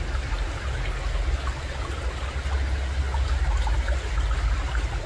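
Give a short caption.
Small stream of water trickling steadily down over rocks.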